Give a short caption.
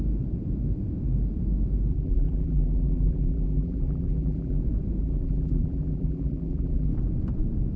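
Jet airliner cabin noise: a steady low rumble of engines and airflow heard from a window seat.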